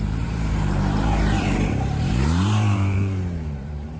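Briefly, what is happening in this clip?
Race-convoy vehicles, a team car, ambulances and vans, drive past close by on a wet road: three loud pass-bys, each engine note dropping in pitch as it goes by, with tyre hiss off the wet tarmac.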